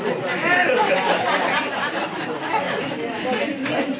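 Several people talking at once, an overlapping chatter of voices in a large hall.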